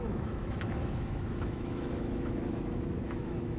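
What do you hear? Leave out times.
A small engine running steadily at an even speed, with a few faint clicks or knocks over it.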